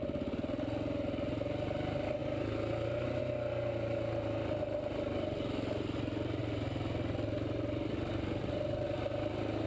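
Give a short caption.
Honda XR400 dirt bike's single-cylinder four-stroke engine running loud and close while riding, its revs rising and falling with the throttle without a break.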